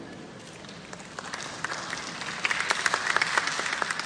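Audience applauding in a hall. It starts with a few scattered claps and swells to a full round of clapping about three seconds in.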